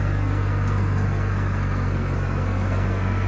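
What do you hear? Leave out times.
An engine idles steadily.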